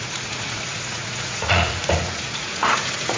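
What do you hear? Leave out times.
Sliced tindora (ivy gourd) sizzling softly in oil in a nonstick frying pan over low heat.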